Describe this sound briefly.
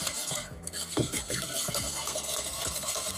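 Small wire whisk beating a thin coconut-milk custard in a stainless steel bowl, its wires rapidly clicking against the metal sides as the sugar and spices are whisked in.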